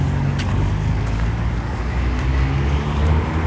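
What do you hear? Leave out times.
Road traffic.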